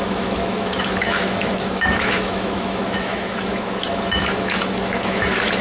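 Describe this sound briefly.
Hand mixing raw peeled shrimp coated in dry spices and hot sauce on a plate: faint wet squelches and small irregular clicks. A steady low hum runs underneath.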